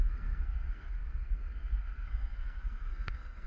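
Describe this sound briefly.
Wind buffeting a head-mounted action camera's microphone, a steady low rumble with a hiss over it, as the wearer moves over the snow.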